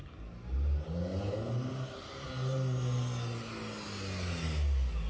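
Honda B18B 1.8-litre four-cylinder engine running through a newly fitted exhaust as the car accelerates up the street. The revs climb, hold, ease off and climb again, then fall away near the end as the car slows and pulls up.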